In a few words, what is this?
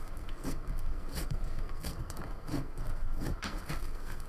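slime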